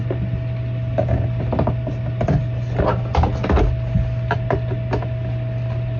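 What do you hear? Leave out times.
Hard plastic parts of a Bissell PowerForce Helix upright vacuum clicking and knocking as its hose is pushed into place and handled during assembly.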